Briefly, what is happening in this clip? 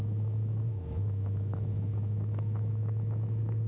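Sport motorcycle engine running steadily at highway cruising speed, under heavy wind rumble on the action camera's microphone.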